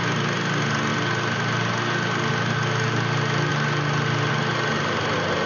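A steady, low mechanical hum with a fast, even flutter, like a small machine running, with a thin steady tone above it.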